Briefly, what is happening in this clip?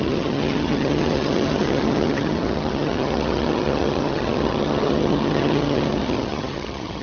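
Ocean surf breaking and washing up the sand.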